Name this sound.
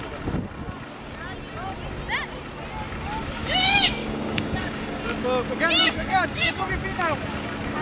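shouting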